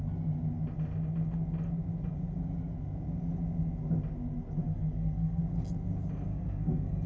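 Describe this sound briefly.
A battery-electric city bus running, giving a steady electric hum over a low rumble.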